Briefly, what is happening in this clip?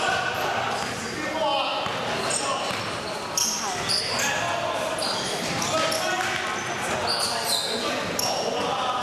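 Basketball game in a large echoing gym: the ball bouncing on the court, sneakers squeaking, and players calling out to each other throughout.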